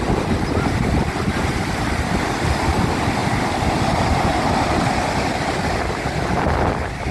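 Ocean surf breaking and washing up the beach in a steady rush, with wind buffeting the microphone in uneven low rumbles.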